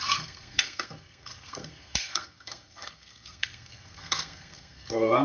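A spoon stirring the cooked mutton gravy in a pressure cooker pot, with repeated metal clinks and scrapes and one sharper knock about two seconds in. A short burst of voice comes near the end.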